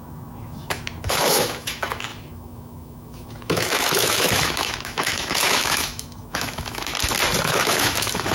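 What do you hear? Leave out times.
Crinkly packaging being handled and torn open while a parcel is unpacked. It comes in bouts.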